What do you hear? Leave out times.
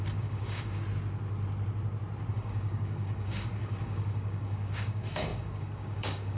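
A steady low hum runs throughout.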